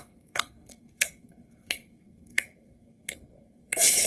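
Small child making sharp tongue clicks, six of them at an even pace, about one and a half a second.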